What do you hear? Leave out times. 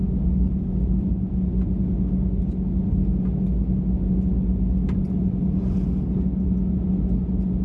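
Airbus A320 cabin noise while rolling out on the runway after landing: a steady, loud engine and rolling drone with a constant low hum, and a few faint ticks.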